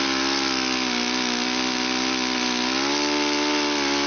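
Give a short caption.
OS FS-48 Surpass single-cylinder four-stroke glow engine turning a 12x6 propeller.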